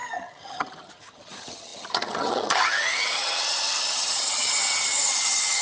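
Kobalt sliding compound miter saw switched on about two and a half seconds in, its motor whining up to speed and holding a steady high pitch. About a second later the blade starts crosscutting a yellow pine 2x8, adding a loud hiss of cutting noise.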